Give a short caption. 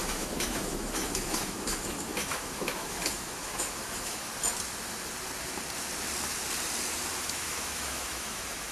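Trams running on street track close by.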